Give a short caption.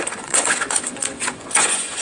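Scissors snipping through paper: a run of irregular, sharp clicks and snips with short pauses between them.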